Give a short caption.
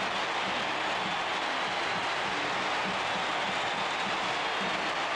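Stadium crowd cheering in a steady, unbroken roar, the home fans celebrating a touchdown just scored on a kickoff return.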